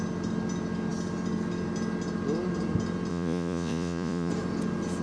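Steady low hum and rumble of a diesel freight train, with faint light clicking.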